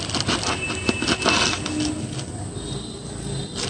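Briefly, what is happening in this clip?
Plastic packing and bubble wrap rustling and crinkling as earrings are unwrapped by hand. It comes in two spells.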